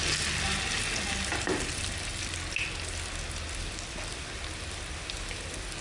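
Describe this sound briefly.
Bread slices coated in besan and semolina batter shallow-frying in hot oil in a pan, a steady sizzle with scattered crackles. A few sharp clicks come from a fork against the pan as the slices are moved.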